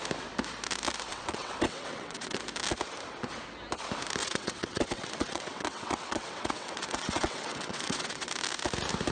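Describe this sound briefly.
Consumer aerial fireworks going off in quick succession.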